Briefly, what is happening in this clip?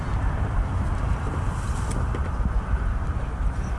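Steady rushing rumble of traffic on the highway overpass, with a few short sharp clicks.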